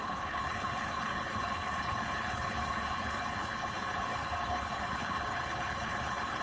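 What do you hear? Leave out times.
Toilet cistern refilling: water running in through the fill valve with a steady hiss and a few held tones, unchanging throughout.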